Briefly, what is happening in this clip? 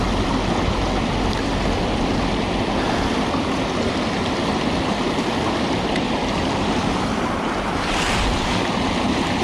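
Steady rush of water running in a small creek.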